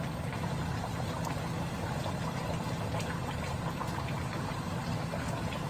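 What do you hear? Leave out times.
Chicken afritada simmering and bubbling in a wok as it is stirred with a wooden spatula, with small scattered pops over a steady low hum.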